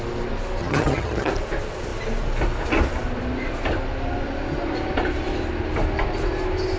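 Tobu 10000 series electric train running, heard inside the passenger car: a steady low rumble with a faint steady hum, crossed by scattered sharp clicks at irregular intervals.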